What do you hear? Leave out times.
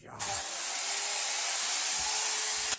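Handheld electric circular saw running at full speed with a steady high whine, its blade cutting through a mobile phone and into the wooden board beneath.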